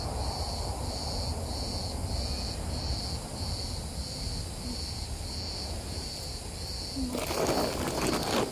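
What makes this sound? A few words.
insect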